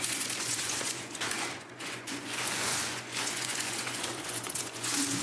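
Dry white sage leaves and stems crackling and snapping as they are broken up by hand, with a plastic bag rustling around them.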